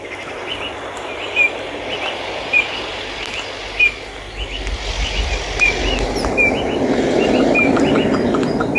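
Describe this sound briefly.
A small bird chirping.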